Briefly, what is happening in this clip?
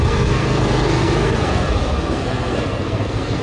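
Motorbike engine running steadily at low speed, with road and wind noise.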